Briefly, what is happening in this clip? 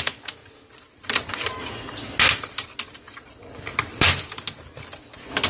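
Plastic snap clips of a Toshiba Satellite C660 laptop's screen bezel popping loose as the bezel is pried off by hand.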